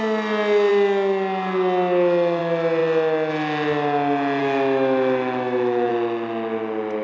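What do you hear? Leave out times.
Sentry 7V8-B outdoor warning siren sounding its daily noon signal.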